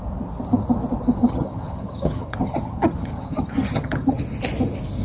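A ferret dooking, a soft rapid clucking, as it scampers and digs through grass and dry leaves, with leaf crackle that grows louder past the middle.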